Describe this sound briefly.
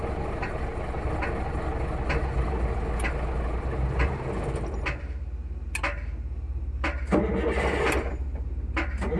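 Cummins NHC-250 diesel in an REO 5-ton military truck being cranked on the starter, on its first start attempt after an overhaul. It cranks in two bouts.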